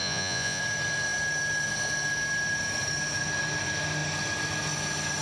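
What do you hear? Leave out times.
Three Pacific National 82 class diesel-electric locomotives, each with a two-stroke EMD V12 engine, hauling a loaded coal train up a grade under heavy load. The engines drone steadily, with several steady high-pitched whines above them.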